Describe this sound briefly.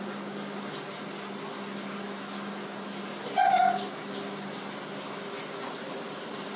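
Shower running steadily, water spraying in a bathtub shower, under a steady low hum.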